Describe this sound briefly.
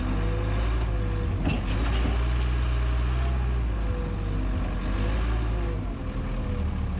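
Telehandler diesel engine running under load, its pitch rising and falling again and again as the throttle is worked while the machine drives through snow.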